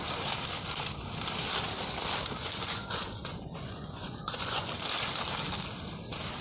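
Dry sticks, twigs and dead leaves crackling and crunching in irregular bursts as they are pulled up and gathered by hand into a bundle for firewood.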